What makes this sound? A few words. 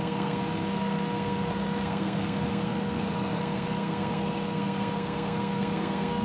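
engine room machinery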